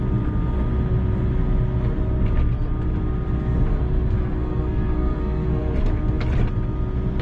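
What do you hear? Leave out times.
Volvo EC60E mini excavator's diesel engine running steadily with a steady whine, as the bucket works a pile of rocky clods.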